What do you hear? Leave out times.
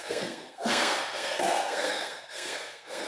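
A man breathing hard from exertion during bodyweight squats.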